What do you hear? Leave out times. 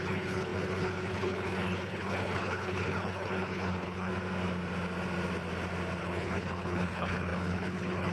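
New Holland TV-140 tractor's 7.5-litre diesel engine running steadily at a constant speed as the tractor drives slowly across the lot.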